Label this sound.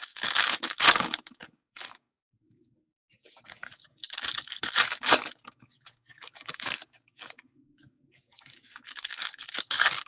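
foil card pack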